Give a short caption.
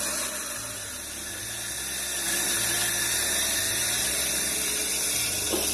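Nankai 600N electric coffee grinder grinding beans at its finest setting.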